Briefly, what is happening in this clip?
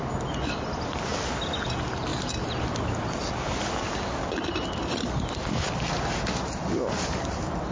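A cooking pot on a wood fire.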